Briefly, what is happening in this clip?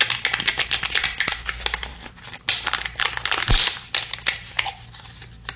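Kinder Joy egg's plastic wrapper being torn and crinkled by hand, in long crinkling stretches broken by sharp crackles.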